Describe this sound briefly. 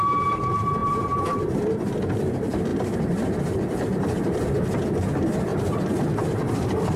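Bagnall 2-4-0 tank engine Sea Lion running on narrow-gauge track, a steady loud rumble of the moving locomotive and train.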